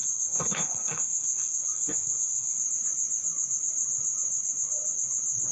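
Crickets chirping in a steady, high, finely pulsing trill, with a few faint knocks and rustles in the first couple of seconds.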